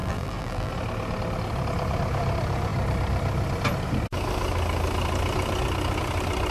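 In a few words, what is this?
tractor engine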